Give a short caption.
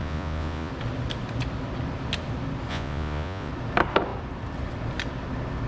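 Metal tools clinking against one another and the engine, over a steady low hum.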